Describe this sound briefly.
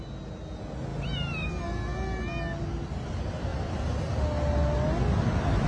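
Hungry stray cats meowing for food.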